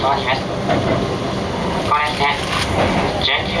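Keihan train running into a station at slowing speed, its rumbling running noise heard from the cab, with the conductor's onboard announcement starting over it.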